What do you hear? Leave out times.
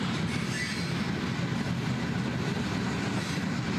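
Freight cars of a mixed manifest train rolling steadily past close by: a constant rumble of steel wheels on rail, with clacking over the rail joints and a thin high wheel squeal that comes and goes.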